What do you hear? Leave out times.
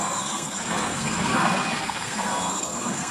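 Large helicopter running close by at low altitude.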